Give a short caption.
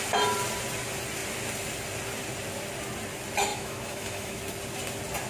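Chopped greens sizzling in a stainless steel wok, a steady hiss that slowly fades. A few sharp clinks ring briefly over it.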